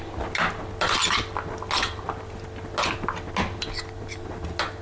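Steel spoon clinking and scraping against a stainless steel plate while stirring a soft mashed-potato mixture, in sharp, irregular knocks about once a second.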